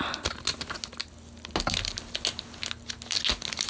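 Plastic packaging from a new laptop's box crinkling and crackling as it is handled, in quick irregular crackles that come thicker in the second half.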